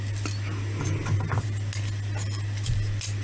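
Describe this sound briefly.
Small plastic building bricks clicking and tapping as they are handled and pressed together: scattered sharp clicks.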